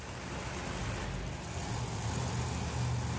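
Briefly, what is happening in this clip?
Monster truck engines running and revving in a large indoor arena, a low, steady rumble that swells and eases.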